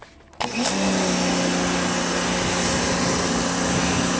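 TEANDE 1800 W electric pressure washer starting up as the wand trigger is pulled about half a second in, then its motor and pump humming steadily under the hiss of water spraying from the white tip.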